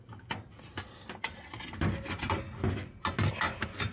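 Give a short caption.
Irregular metallic clinks, taps and rattles of tools and parts being handled at the burner and pilot assembly of an old Burnham gas boiler, during work to replace the pilot thermocouple. The sounds come in clusters of quick knocks with short pauses between them.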